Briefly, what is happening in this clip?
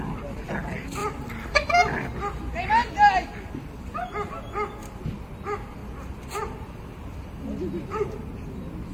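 A dog barking now and then over people's voices.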